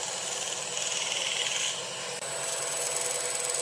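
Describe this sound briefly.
An electric sliding compound miter saw starts up and cuts through pine boards in short bursts, its motor winding down with a falling whine after each cut.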